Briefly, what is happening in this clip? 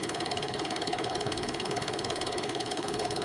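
Film projector running, its film transport making a steady, even mechanical clatter with a constant hum.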